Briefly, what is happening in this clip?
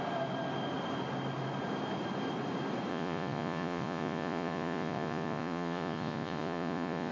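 LA Metro light rail train running through an underground station.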